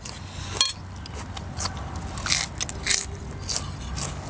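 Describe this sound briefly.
Close-up eating sounds: crunchy chewing of raw vegetables and slurping of rice noodles from a spoon, with scattered crackly clicks. Underneath runs a steady low rumble.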